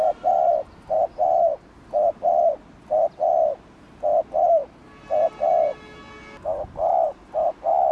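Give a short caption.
Spotted dove giving its rapid bowing 'gù' coo.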